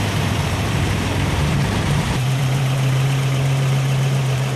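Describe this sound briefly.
Humber Super Snipe Series V's straight-six engine idling steadily with an even low hum.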